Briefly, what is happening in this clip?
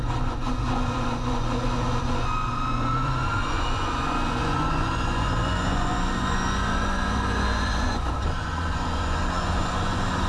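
Triumph TR4 race car's four-cylinder engine running hard under acceleration, heard from inside the cockpit.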